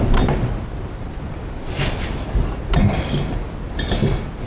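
Hand wrench working a rusted exhaust manifold stud nut loose: a sharp metallic crack as the nut breaks free, then a few faint clicks of the wrench and socket.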